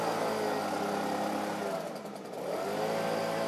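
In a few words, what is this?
leaf blower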